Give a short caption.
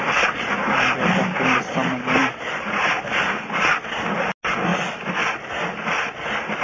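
Drain inspection camera being pushed along a pipe on its push rod.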